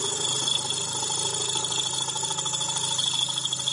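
Milling machine spindle running a 6.8 mm drill bit into the brazed-up metal of a cast iron motorcycle cylinder head: a loud, steady cutting noise with a high whine and a low hum underneath.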